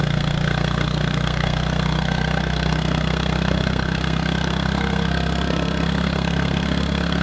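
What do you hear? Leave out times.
Royal Enfield Classic 350's single-cylinder engine heard through its stock exhaust, running steadily while the bike is ridden on the road.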